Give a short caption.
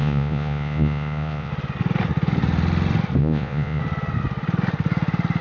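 Motorcycle engine running steadily at low speed, heard from on the moving bike, swelling louder briefly a couple of times.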